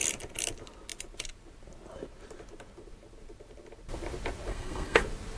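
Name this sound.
ratchet wrench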